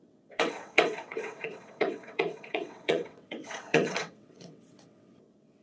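Knurled leveling screws of a Lexmark printer cabinet being turned by hand: a run of about a dozen sharp ticks, roughly three a second. The ticks start about half a second in and stop after about four seconds.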